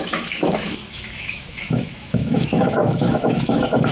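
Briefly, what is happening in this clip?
Rohu fish steaks frying in hot mustard oil in a karahi: a steady sizzle with dense, rapid crackling and spitting, coming in stretches broken by short lulls.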